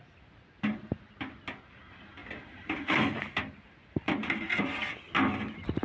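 Metal snake hook knocking and scraping against a steel tin box: a few scattered clicks, then louder rattling scrapes from about three seconds in.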